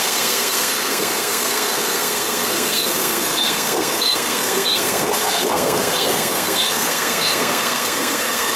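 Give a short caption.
Kubota ER470 rice combine harvester running at work.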